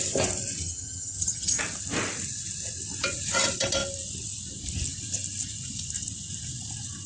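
A slotted steel spoon scraping through thick carrot halwa in a metal pot and tapping against the pot and plate while it is dished out, with a few sharp clinks around one and a half and three and a half seconds in, over a steady faint hiss.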